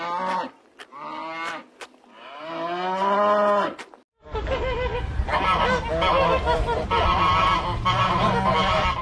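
A cow mooing three times, the last moo the longest, then, about halfway through, a flock of domestic geese honking over one another.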